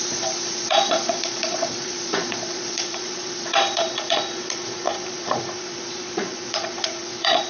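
Ratchet head of a torque wrench clicking in short runs, about one run every second, with metal clinks of the socket on the bolts. The motorcycle brake disc bolts are being tightened gradually to 20 foot-pounds in a star pattern.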